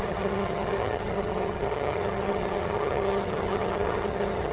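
Engine of a self-propelled multi-axle girder transporter carrying a full-span concrete box girder, running with a steady drone and constant hum tones.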